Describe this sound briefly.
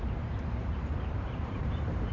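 Steady low rumble of street traffic, with faint high chirps over it.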